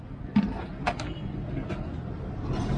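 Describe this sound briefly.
Scattered clinks of steel serving ladles and spoons against steel pots and bowls as biryani is dished out, about eight sharp clinks over a steady low rumble.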